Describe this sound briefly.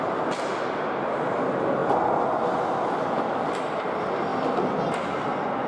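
Ice hockey game sound at a rink: a steady rumble of skating and crowd, with a few sharp knocks of sticks or puck.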